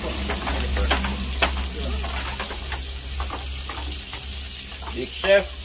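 Food frying in hot oil in a pot: a steady sizzle, with a spoon clicking irregularly against the pot as it is stirred, over a steady low rumble. A short rising-and-falling cry cuts in near the end.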